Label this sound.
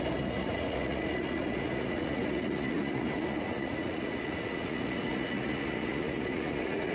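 freight train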